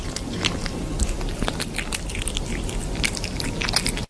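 A cat's paws tapping and scraping against a glass pane in a quick, irregular run of light taps over a steady background hiss.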